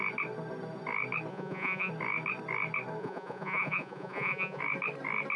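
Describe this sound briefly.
A frog croaking.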